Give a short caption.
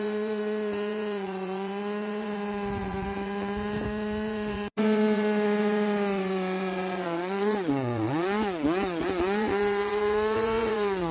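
Two-stroke chainsaw bucking a birch log, running at a steady high throttle as the chain cuts through the wood.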